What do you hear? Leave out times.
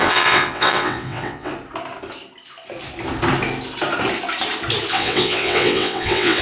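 Green glass beer bottles clinking against each other and the bucket as they are washed, with water sloshing and splashing in a plastic bucket.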